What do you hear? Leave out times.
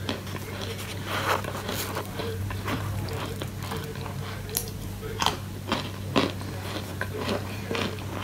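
Compressed chunks of powdered starch being crushed and crumbled between the fingers.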